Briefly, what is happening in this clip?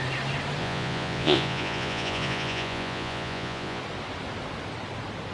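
Outdoor background.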